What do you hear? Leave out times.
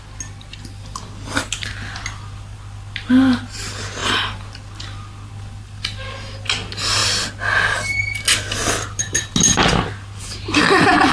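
Forks clinking and scraping in glass bowls as two people eat noodles, with scattered short eating noises.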